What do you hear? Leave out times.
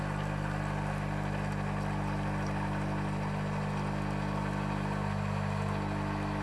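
De'Longhi Nescafé Dolce Gusto Jovia capsule coffee machine running its hot-water rinse: its pump gives a steady low buzzing hum while it pushes hot water through the empty brewing head into the mug.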